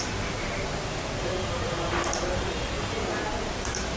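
Three faint computer mouse clicks, spaced a second or two apart, over near-silent room tone.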